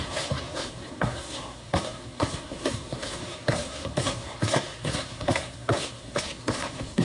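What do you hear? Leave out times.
Wet puppy-food mush of blended kibble, pumpkin and baby food being mashed and stirred by hand in a plastic tub.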